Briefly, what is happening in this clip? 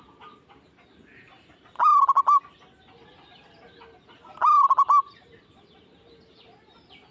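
Zebra dove (perkutut) cooing.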